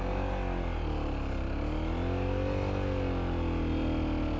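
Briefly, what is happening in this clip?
Sinnis Terrain 125 motorcycle's single-cylinder engine running under changing throttle on an off-road ride, its pitch rising and falling as the revs come up and drop, swinging up and down repeatedly in the later part, over a steady low rumble.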